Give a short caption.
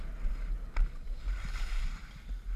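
Wind buffeting the microphone of a camera carried by a descending skier, a steady low rumble, with skis hissing and scraping over hard-packed snow.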